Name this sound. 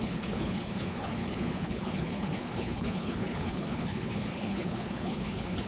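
wrench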